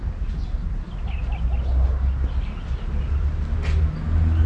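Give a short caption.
Small birds chirping in short, scattered calls over a steady low rumble.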